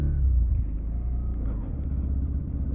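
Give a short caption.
Bajaj CT 110X's 115 cc single-cylinder four-stroke engine pulling the bike away under throttle.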